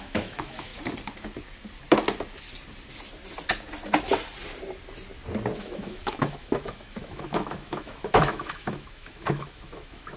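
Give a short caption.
Irregular plastic clunks, clicks and knocks as a Numatic WVD900 wet-and-dry vacuum is opened up: its motor head and filter cage are unlatched and lifted off the tank, which holds water picked up in wet cleaning.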